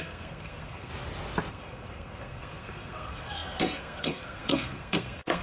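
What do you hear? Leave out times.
Cleaver chopping garlic on a thick round wooden chopping block.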